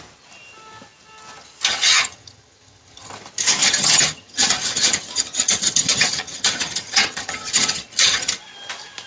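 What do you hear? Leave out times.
Irregular clicks, knocks and rustles of cables and plastic connectors being handled inside an open desktop PC case.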